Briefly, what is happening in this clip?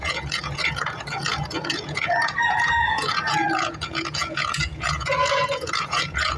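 A spoon stirring tomato sauce in a metal cooking pot, scraping and clinking against the pot in a quick, irregular run of small ticks.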